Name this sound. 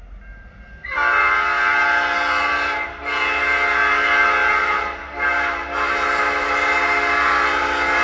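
train horn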